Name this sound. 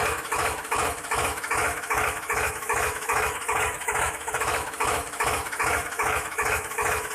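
tractor engine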